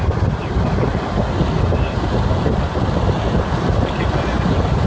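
Wind buffeting the microphone in an open convertible moving at road speed, a steady low rumbling rush with the car's road noise underneath.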